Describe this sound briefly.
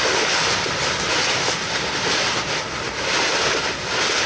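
Cotton fabric and lightweight wadding rustling and swishing in irregular swells as a layered table runner is pulled right side out through a gap in its seam by hand.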